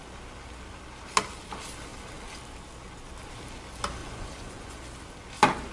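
Chicken pieces sizzling faintly in a frying pan as a metal slotted spatula stirs and turns them. The spatula clacks and scrapes sharply against the pan four times, the loudest two near the end.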